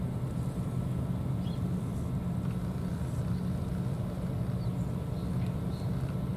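A steady low mechanical drone runs throughout, with a few faint crunches of cats chewing dry kibble.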